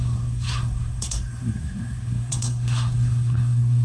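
A few faint clicks from a computer keyboard and mouse in use, several of them in quick pairs, over a steady low hum.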